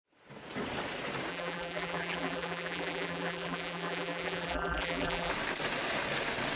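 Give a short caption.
Heavy rain drumming on a car's roof and windscreen, heard from inside the cabin.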